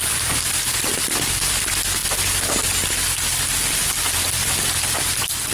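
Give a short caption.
Steady rain: a constant hiss with many individual drops landing as scattered sharp ticks, over a low steady rumble.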